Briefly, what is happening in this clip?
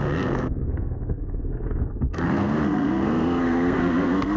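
2019 Yamaha YZ250F four-stroke single-cylinder motocross engine, heard onboard while the bike is ridden hard around a dirt track. The exhaust note revs up and falls back again and again as the rider opens and closes the throttle and shifts.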